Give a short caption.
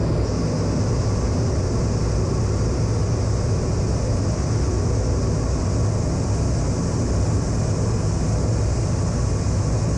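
Steady drone of an A-10 Thunderbolt II's twin General Electric TF34 turbofan engines and airflow, heard inside the cockpit.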